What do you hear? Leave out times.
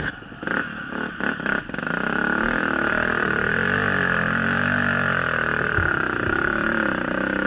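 Dirt bike engine on a muddy trail, revving up and down as the throttle is worked, with repeated clatter and knocks from the bike over rough ground.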